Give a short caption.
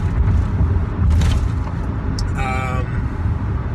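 Steady low road and engine rumble inside a moving car's cabin.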